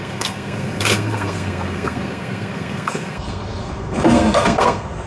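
Fuel tank of a 2018 Triumph Tiger 1200 being lifted and slid off the motorcycle: a few light clicks, then a cluster of loud knocks and clatter about four seconds in.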